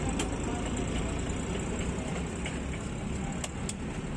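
Steady street traffic noise, with a few sharp clicks over it, two of them close together near the end.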